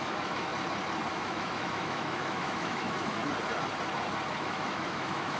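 School bus engine idling steadily, heard from inside the stopped bus.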